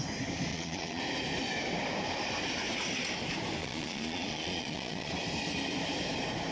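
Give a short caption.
Class 37 diesel locomotive hauling a test train past.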